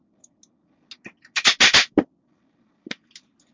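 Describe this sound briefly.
Cordless drill driving screws into wooden stool legs, sped up.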